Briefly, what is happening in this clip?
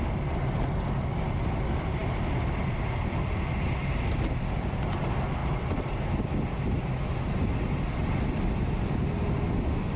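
Wind rushing over the microphone of a road bicycle descending at speed, a loud, steady rush, with a higher hiss that cuts in and out several times.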